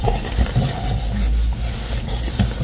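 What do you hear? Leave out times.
Close-up chewing and biting of a slice of pizza: irregular soft scraping and mouth sounds over a steady low hum.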